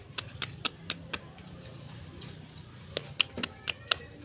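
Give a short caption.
Hands patting a ball of paratha dough back and forth between the palms.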